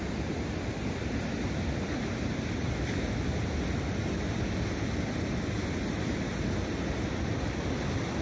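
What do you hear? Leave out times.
Rough sea surf breaking and washing over rocks, a steady rush, with wind buffeting the microphone.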